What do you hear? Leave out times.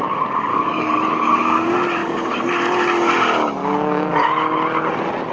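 Rear-wheel-drive S13 Nissan hatchback drifting: the engine revs up and down with the throttle while the spinning rear tyres squeal and skid. The engine pitch swings repeatedly.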